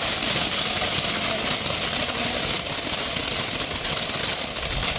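Triangle ground fountain firework spraying sparks, with a steady hiss and fine crackling.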